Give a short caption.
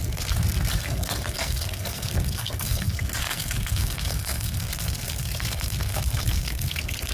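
Fish tail frying in hot oil in a pan, a steady dense sizzle with fine crackling over a low rumble.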